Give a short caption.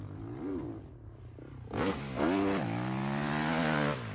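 Honda CRF450RW factory motocross bike's four-stroke single-cylinder engine riding past under throttle.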